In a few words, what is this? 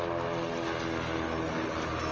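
propeller airplane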